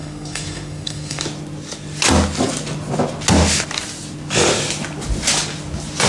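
Playing cards slapped down by hand onto a table: two sharp, loud slaps about a second apart, then a few softer knocks.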